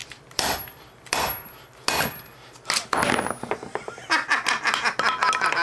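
Hammer blows on the steel core of a microwave oven transformer, striking to crack its welds: five sharp ringing strikes at an even pace, then a quick clatter of metal knocks near the end.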